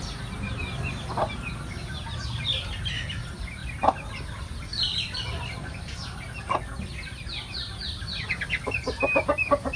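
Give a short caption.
Cuban-breed chickens clucking and calling.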